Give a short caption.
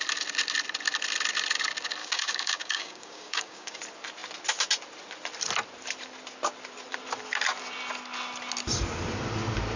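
Hand tools working on car battery hardware.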